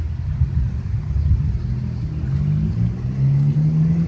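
Low rumble of a motor vehicle's engine, its pitch rising steadily through the second half as it accelerates.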